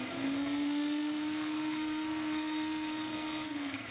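Electric mixer-grinder with a steel jar starting up and running at full speed, blending grass shoots with amla water into juice. Its steady whine sets in sharply, then falls as the motor is switched off and winds down about three and a half seconds in.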